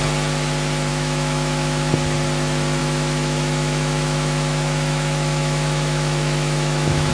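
Steady low electrical mains hum with one faint click about two seconds in.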